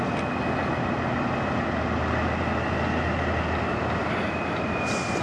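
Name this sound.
heavy vehicle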